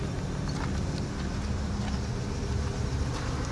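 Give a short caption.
Ford 7.3-litre Power Stroke turbo-diesel V8 idling steadily.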